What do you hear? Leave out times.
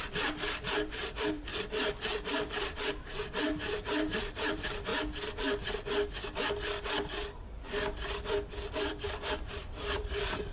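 Hand saw cutting through a wooden log in steady back-and-forth strokes.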